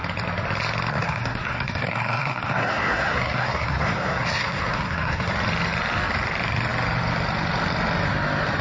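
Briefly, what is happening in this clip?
A Honda Express moped's small two-stroke engine running as it is ridden along the street.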